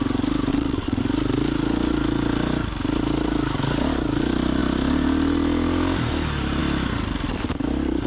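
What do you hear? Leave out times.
KTM 350 EXC-F single-cylinder four-stroke dirt bike with an FMF exhaust, ridden on singletrack.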